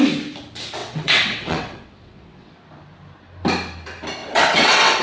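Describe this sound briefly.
A few separate knocks and clatters of a kitchen knife on a plastic cutting board while bottle gourd is sliced and the knife is set down.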